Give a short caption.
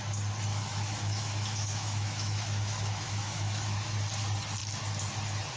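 A steady low hum throughout.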